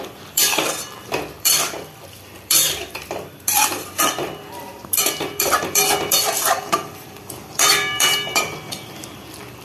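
A flat metal spatula scraping and knocking against a metal kadai as a wet vegetable curry is stirred: irregular scrapes and clanks, one clank about seven and a half seconds in leaving the pan ringing briefly. The stirring quietens near the end.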